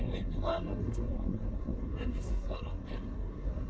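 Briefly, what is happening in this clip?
Moving car's cabin with a steady low road-and-engine rumble, and people talking quietly in the background.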